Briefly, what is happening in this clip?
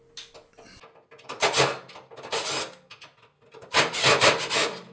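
Metal rasping and scraping in about five short bursts: a screwdriver working the screws of a cash drawer's solenoid lock mechanism, and the metal bracket rubbing against the steel housing as it is worked loose.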